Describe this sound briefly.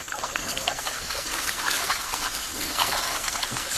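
Shallow forest stream water rippling and trickling steadily, with faint scattered ticks.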